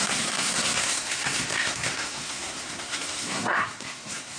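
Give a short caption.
Puppies scuffling and playing with toys on a hard floor, with scattered clicks and a few short high cries.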